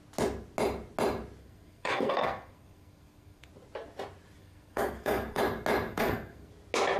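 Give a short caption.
A hammer tapping a centre punch on a small steel block on an anvil: sharp metallic knocks in short groups, about a dozen in all.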